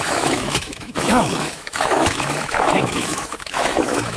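Heavy splashing of water at a boat's bow, with wordless yells or cries rising and falling in pitch.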